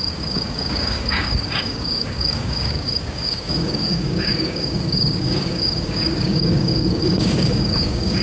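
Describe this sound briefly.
Crickets chirping: a fast, steady, high-pitched trill that never stops, with scattered light knocks.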